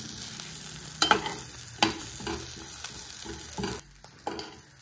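Whole spices, curry leaves and shallots roasting in a little sesame oil in a pan, with a steady sizzle and a spoon stirring, and a few sharp scrapes against the pan. The cumin and pepper have already crackled, so the masala is nearly done roasting. The sizzle drops quieter about three and a half seconds in.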